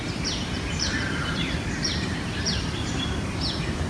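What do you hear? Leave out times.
Birds calling.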